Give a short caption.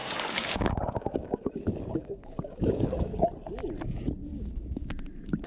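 River water picked up by a camera microphone dipped in and out of the water.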